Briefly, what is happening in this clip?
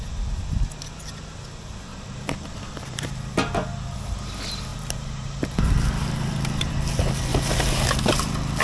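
Cardboard box flaps and plastic packaging being handled as parts are unpacked: scattered crackles, scrapes and small knocks.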